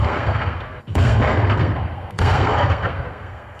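Three loud ceremonial pyrotechnic blasts about a second and a quarter apart, each a sharp bang followed by a long echoing rumble that fades away.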